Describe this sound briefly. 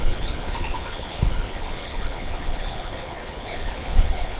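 Forest ambience: a steady high-pitched chorus of chirping insects.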